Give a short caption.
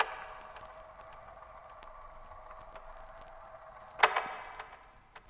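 Sharp clicks and knocks at uneven intervals.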